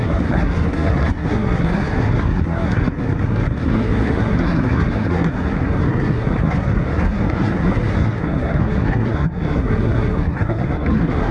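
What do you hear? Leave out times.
Steady rush of wind on a camera microphone mounted outside a driving 1941 Chevrolet, mixed with the car's road noise.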